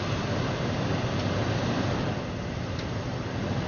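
2004 Toyota Sequoia's 4.7-litre V8 idling steadily just after being started, heard from beneath the vehicle.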